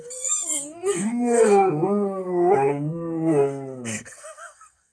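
Vizsla howling: one long wavering howl of about three seconds, its pitch sliding lower toward the end, just after a brief high squeal.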